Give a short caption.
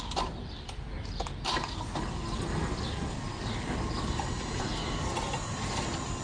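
Cheap remote-controlled sliding-gate opener with a cable drum.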